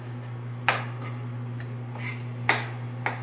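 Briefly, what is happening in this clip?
Knife cutting firm fruit (pear and apple) on a plastic cutting board.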